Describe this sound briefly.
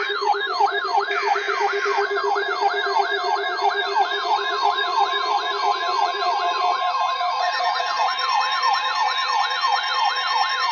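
Weather radio alert alarms sounding.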